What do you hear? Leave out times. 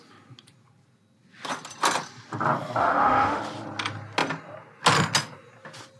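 A wooden door's handle and latch clicking as the door is opened, with scattered knocks.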